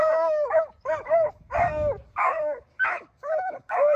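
A pack of beagle hounds yipping and barking in excitement, worked up over game. The short, arching, high cries come quickly, about two a second, and several dogs overlap.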